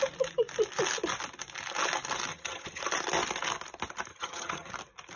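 Clear plastic packaging crinkling and rustling as it is handled and worked open, a bag stuffed with small resealable bags of diamond painting drills.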